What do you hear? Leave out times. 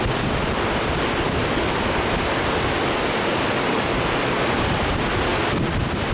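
Loud, steady rushing of a creek running high and turbulent below a dam after rain, with wind buffeting the microphone.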